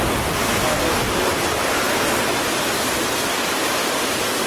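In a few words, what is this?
ocean waves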